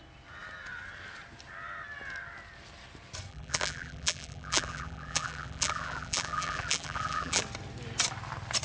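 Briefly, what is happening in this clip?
Crows cawing repeatedly in short runs of calls. In the last part, a quick series of sharp knocks joins in.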